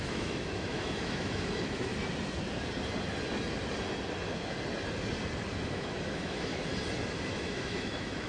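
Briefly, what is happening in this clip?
CSX freight train's flatcars, loaded with trash containers, rolling steadily past with a continuous clickety-clack of steel wheels on the rails.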